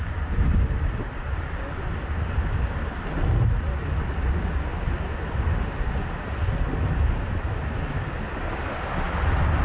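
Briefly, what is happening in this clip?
Wind buffeting the microphone from a moving car, over steady road and tyre noise.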